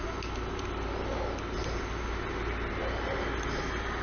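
Window air conditioner running with a steady hum and fan noise, with a few faint light clicks of pliers and small metal parts being handled.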